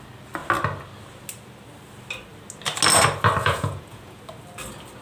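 A few last knife strokes chopping onion on a plastic cutting board, then a louder cluster of clattering knocks about two and a half seconds in as the chopped onion is gathered up, followed by a few faint clicks.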